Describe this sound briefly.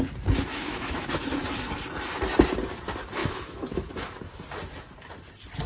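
A rolled paper art print and its tissue paper being unrolled and pressed flat by hand.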